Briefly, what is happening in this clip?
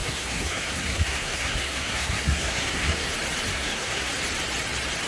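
Heavy cyclone rain pouring down steadily in a dense, even hiss, with a low, uneven rumble of wind gusts on the microphone.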